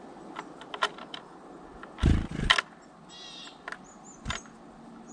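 Light taps and then two heavy knocks on a wooden bird feeder a little after two seconds in. They are followed by a short harsh bird call and a few thin, high, very short bird notes.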